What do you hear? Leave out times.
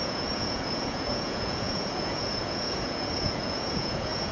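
A steady high-pitched insect trill over low background noise.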